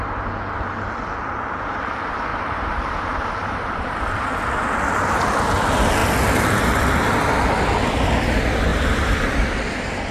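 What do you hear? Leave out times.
A vehicle passing by.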